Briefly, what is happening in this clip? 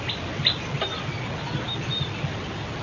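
Outdoor forest ambience that cuts in abruptly after a near-silent start: a steady hiss with many quick high chirps and a handful of short, high calls that slide downward in pitch.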